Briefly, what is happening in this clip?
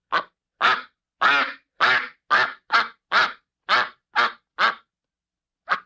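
Duck quacking in runs: a quick string of about seven quacks.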